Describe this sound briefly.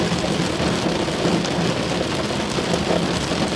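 Rain falling on a car's windshield and roof, heard from inside the cabin over the steady noise of the car and its tyres on a wet road, with faint scattered drop ticks.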